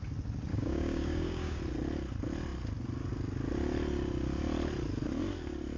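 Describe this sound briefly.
Motorcycle engine running continuously, its note rising and falling with the throttle.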